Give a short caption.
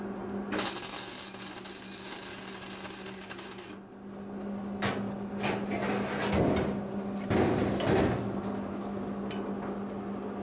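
Hobart wire-feed (MIG) welder striking an arc on steel.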